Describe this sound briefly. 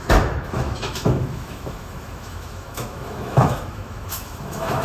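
Metal baking tray and oven door being handled: the tray going into the oven, the oven door shutting, and the tray coming out again, heard as a handful of separate knocks and clacks.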